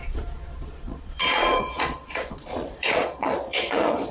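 Metal spoon stirring mustard seeds in a dry metal kadhai while they roast: short scraping strokes against the pan, about two or three a second, starting about one and a half seconds in.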